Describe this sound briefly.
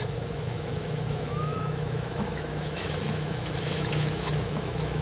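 A steady low mechanical hum, like an engine idling.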